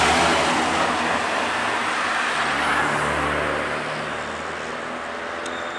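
Romanian military 6x6 cargo truck passing close by, its diesel engine and tyres loud at first, then fading as it drives away. The sound cuts off suddenly near the end.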